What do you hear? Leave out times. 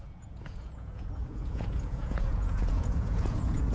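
Footsteps moving along a dirt woodland trail, with dry leaves and twigs crackling irregularly underfoot over a low rumble.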